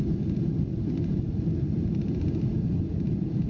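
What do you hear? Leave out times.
Cabin noise of a Boeing 757 during its takeoff run.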